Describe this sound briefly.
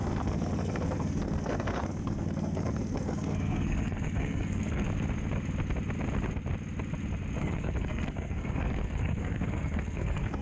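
Cruiser motorcycle engine running steadily at road speed, with wind and road noise mixed in.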